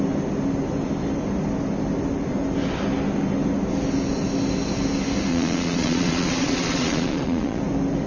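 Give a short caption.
Steady hum of industrial machinery with a low droning tone.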